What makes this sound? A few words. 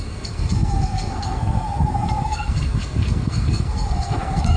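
owl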